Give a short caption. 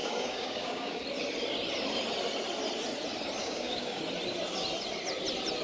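Caged double-collared seedeaters (coleiros) singing without pause, fast twittering phrases from several birds overlapping into a dense chatter.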